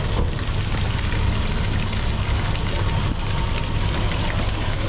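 Small fountain jets splashing steadily into a pond, with a steady low rumble underneath.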